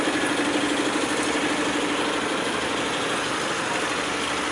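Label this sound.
road traffic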